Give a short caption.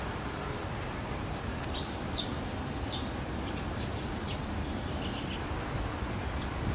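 Steady outdoor background noise with a low rumble, and scattered short high chirps and clicks.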